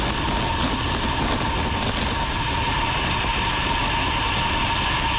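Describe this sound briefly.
Wind rushing over the microphone and road noise from a road bicycle riding at speed.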